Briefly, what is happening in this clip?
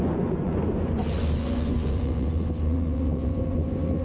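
Front-load garbage truck's engine and hydraulics running under load.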